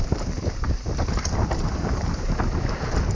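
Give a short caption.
Wind rushing over the microphone of a bike-mounted camera on a fast downhill mountain-bike descent, with tyres running over dirt and loose rock and the bike rattling and knocking over bumps throughout.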